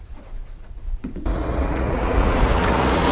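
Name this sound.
car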